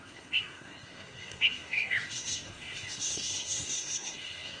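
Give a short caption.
Small birds chirping.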